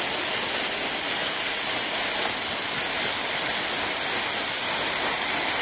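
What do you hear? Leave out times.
Waterfall.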